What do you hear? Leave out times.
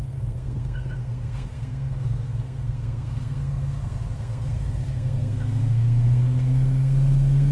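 A 1940 Ford truck's 351 V8 engine running while the truck drives slowly, heard from inside the cab.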